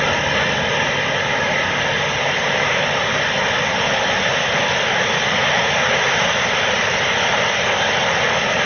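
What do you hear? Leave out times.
Steady wash of ocean surf breaking on a beach.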